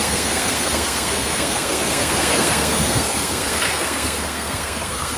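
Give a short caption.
Sea waves washing onto a pebble beach.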